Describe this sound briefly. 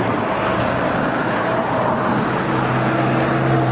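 Motor-vehicle noise getting steadily louder as an engine approaches.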